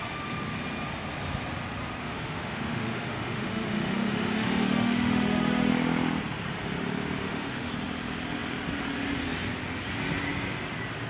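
Engine noise over a steady rumble, swelling to a pitched hum that is loudest from about three and a half to six and a half seconds in, then dropping back.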